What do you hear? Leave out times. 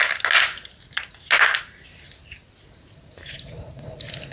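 Person biting and chewing semi-melted ice with a medium-soft crunch.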